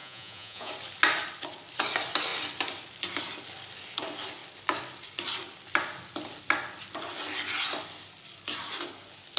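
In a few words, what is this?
stirring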